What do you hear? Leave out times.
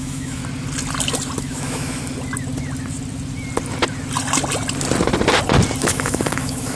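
Muddy pond water splashing and sloshing as a man wades and gropes with his hands under the surface, feeling for fish.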